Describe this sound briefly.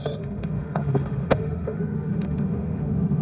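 Wind and road rumble on a bicycle-mounted camera while riding.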